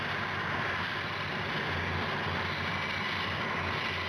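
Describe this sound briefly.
Komatsu D575A-3SD Superdozer's 1,150 hp V12 diesel engine running steadily under load as the dozer pushes a blade full of earth.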